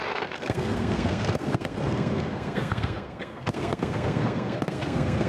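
Aerial firework shells bursting in rapid succession: sharp bangs roughly every second over a continuous rumble of overlapping reports.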